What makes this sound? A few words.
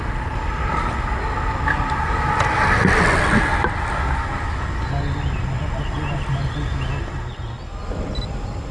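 ambience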